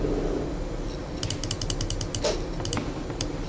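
Clicks from a computer mouse: a quick, even run of about seven clicks near the middle, then a few single clicks.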